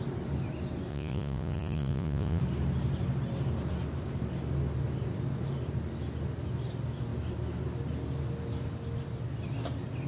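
Outdoor background: a steady low rumble with faint, scattered bird chirps. Near the end come a few sharp scuffs and rustles of someone approaching.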